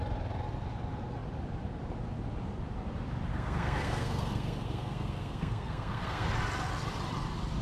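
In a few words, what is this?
traffic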